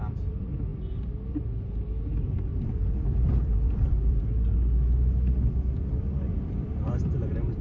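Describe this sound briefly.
A car's engine and tyre rumble heard from inside the cabin while driving on a wet road, a steady low drone with a wavering hum over it.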